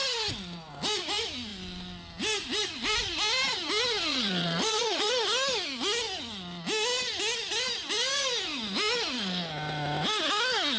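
Novarossi .25 nitro engine in a 1/8-scale TLR 8X-T truggy being throttled up and down as it is driven. Its pitch swings up and back one to two times a second, with short spells at a low idle, as the new engine is run in gently.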